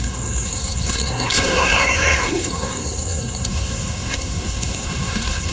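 A cat meows once, a drawn-out call about a second in, with a sharp click at its start.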